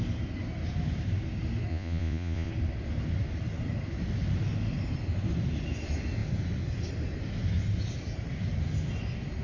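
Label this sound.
train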